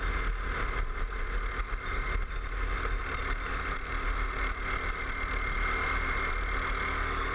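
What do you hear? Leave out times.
Go-kart engine running continuously, heard from on board the kart, its pitch rising and falling gently as the throttle is worked through the corners.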